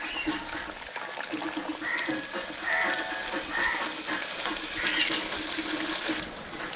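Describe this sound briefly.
Batter-coated bhetki fillets deep-frying in hot oil in a steel kadai, giving a steady, dense sizzle that shifts in level a couple of times.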